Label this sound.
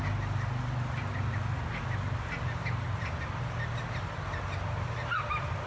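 rooster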